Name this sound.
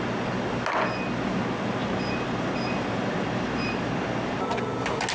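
room tone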